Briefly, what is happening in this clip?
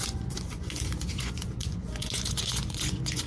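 A Topps Big League baseball card pack's wrapper being torn open and crinkled by hand.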